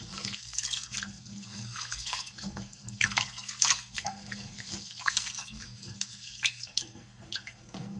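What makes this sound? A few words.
water tap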